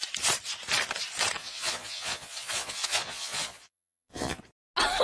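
A stack of paper banknotes being flicked through by hand as they are counted: a rapid, irregular rustle and riffle of paper. After a short pause near the end, a louder, quicker rhythmic run of sharp sounds begins.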